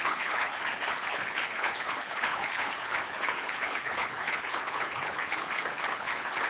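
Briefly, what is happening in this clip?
Audience applauding.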